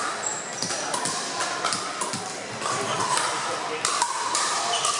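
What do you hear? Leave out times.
Pickleball paddles striking plastic balls, many sharp pops throughout from this and neighbouring courts, ringing in a large hardwood-floored gym over background chatter.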